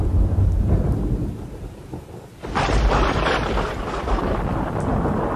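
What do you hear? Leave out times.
Thunderstorm with heavy rain.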